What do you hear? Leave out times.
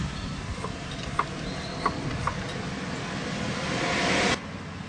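Steel knife blade striking and cutting into a thin wooden stick laid on a wooden block.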